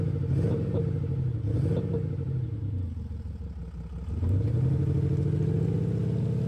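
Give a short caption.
Mercedes-Benz GLE 350d diesel SUV's engine note, boosted through aftermarket Active Sound generators at the rear to imitate a deep V8 burble. The revs climb and drop repeatedly.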